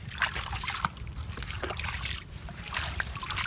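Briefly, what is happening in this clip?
Hands sloshing and scooping in shallow muddy water, with irregular splashes and trickles of water.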